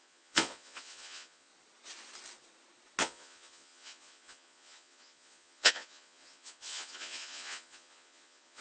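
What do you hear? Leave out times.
Handling noise as gloved hands work over an opened power inverter's circuit board and case.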